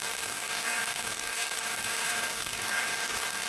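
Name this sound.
welding arc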